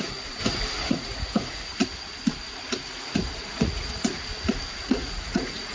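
Knife chopping on a wooden cutting board in an even rhythm, about two strokes a second, some strokes harder than others. A faint steady high whine runs underneath.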